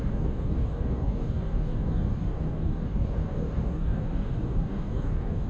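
Steady road and engine noise heard inside a vehicle's cabin while it cruises at highway speed: a low, even rumble with a fainter hiss above it.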